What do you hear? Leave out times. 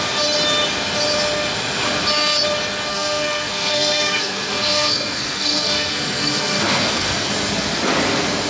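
Four-spindle CNC mortising machine cutting mortises in wooden slats.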